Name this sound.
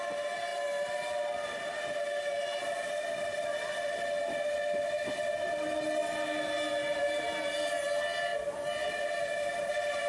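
train whistle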